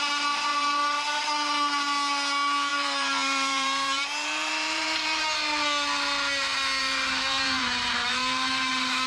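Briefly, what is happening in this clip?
A small handheld power tool's motor running with a high whine while it grinds at rusted steel, its pitch sagging under load and recovering several times.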